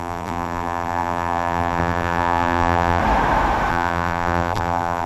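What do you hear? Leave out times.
A vehicle crossing the concrete road bridge overhead.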